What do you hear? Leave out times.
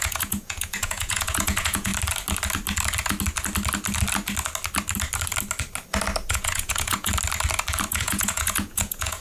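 Fast typing on a custom 60% mechanical keyboard with clicky Kailh BOX White switches, DSA keycaps, an aluminium plate and a plastic case: a dense, continuous stream of sharp clicks. Before it, a few faint clicks.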